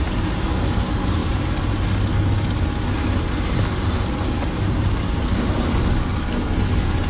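Steady low rumble and hiss of an offshore fishing boat at sea, its outboard motors running.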